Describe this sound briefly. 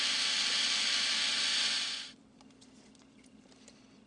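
Cordless drill spinning a drill bit to stir epoxy resin in a drinking glass.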